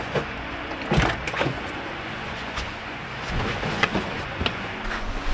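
Scattered light knocks, thuds and rustling from a person moving about inside a small truck-bed camper and handling a foam sleeping pad and gear. Near the end, louder bumping and rubbing close to the microphone.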